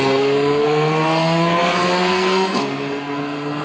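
Ferrari F430 Scuderia's 4.3-litre V8 accelerating hard away, its pitch climbing through the gears with quick upshifts just after the start and about two and three-quarter seconds in. It gets quieter after the second shift as the car pulls away.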